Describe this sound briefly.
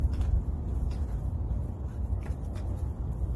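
A thin wooden stick scraping and poking through potting soil in a plastic pot, stirring in fertilizer: scattered small scratches and ticks over a steady low rumble.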